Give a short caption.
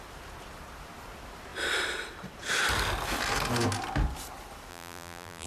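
The lid of an ornate wooden case is lifted open with a scraping rustle, ending in a sharp knock, after a short breath in a quiet room.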